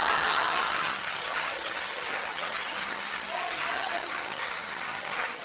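Audience applauding, loudest at the start and slowly dying away, with a few faint voices among the claps.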